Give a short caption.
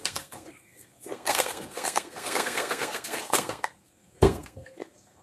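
Potato chips and wafers crunching as they are chewed, mixed with the crinkle of plastic chip packets being handled: a run of short, sharp crackles.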